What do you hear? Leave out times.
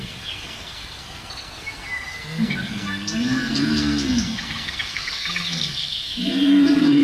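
Dromedary camel calling: low calls that bend up and down in pitch, in three stretches.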